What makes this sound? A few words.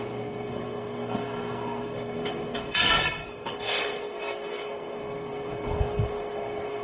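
hammer on anvil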